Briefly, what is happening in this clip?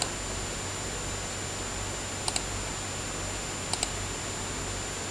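Computer mouse button clicking.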